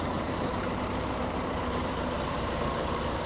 Soundscapes > Urban
Bus stationary at bus stop
Bus stationary at the bus stop: revving engine. Recorded with Samsung galaxy A33 voice recorder. The sound is not processed. Recorded on clear afternoon winter in the Tampere, Finland.